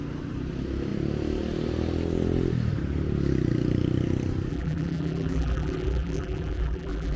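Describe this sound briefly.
Road traffic.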